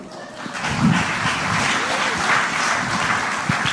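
An audience applauding with hand claps, beginning about half a second in and holding steady.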